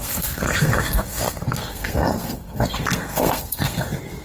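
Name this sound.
dog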